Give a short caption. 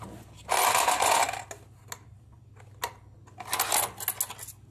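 Coin-bank toy's small motor and plastic gear train running fast and clattering, driven at 10 volts from a bench power supply.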